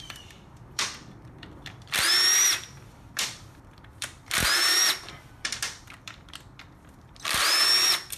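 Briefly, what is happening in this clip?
Cordless power driver with an 8 mm socket spinning out engine-cover bolts on a Kawasaki Ninja 250 in about eight short runs. Each run starts with a click and carries a motor whine that rises in pitch, and there are small clicks between runs.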